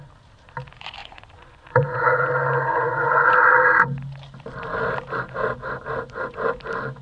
Cuenca, Cuenca, España - #SoundwalkingCuenca 2015-11-19 Wooden bridge, contact mic improvisation
Contact mic improvisation on a wooden bridge on the Júcar River, Cuenca, Spain.
C1 contact microphones -> Sony PCM-D100
Cuenca, Spain